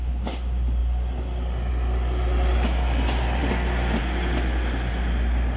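Class 185 diesel multiple unit passing close by: a steady low engine and running rumble, with sharp wheel clicks in pairs about half a second apart as the wheelsets cross the rail joints.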